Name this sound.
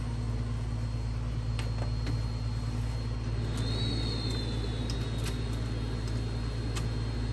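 printer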